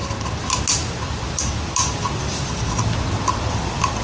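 Light, sharp clicks of a black plastic cartridge oil filter housing cap being handled and turned in the hands, four in the first two seconds and one more near the end.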